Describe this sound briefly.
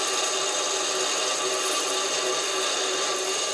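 SC2 mini lathe running while a parting tool is fed steadily into a spinning aluminium rod: a steady machine tone from the lathe with the scraping noise of the cut, parting off the bar.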